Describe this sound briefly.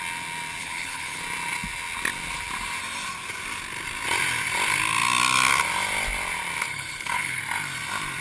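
Honda CRF250X's single-cylinder four-stroke engine being ridden hard around a motocross track, revving up and down through the gears.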